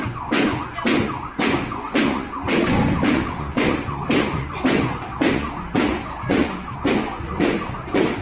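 Procession drums and cymbals beating a steady march rhythm, about two strokes a second.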